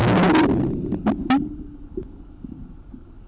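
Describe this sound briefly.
Underwater recording of a scuba diver's exhaled bubbles.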